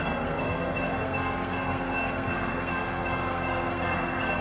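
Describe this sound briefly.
Approaching diesel freight train led by a GE AC44CW: a steady low engine rumble.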